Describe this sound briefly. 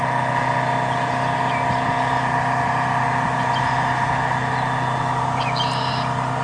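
A motor engine running at a steady idle, a constant hum with several fixed pitches.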